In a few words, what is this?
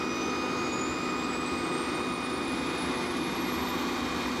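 jet engine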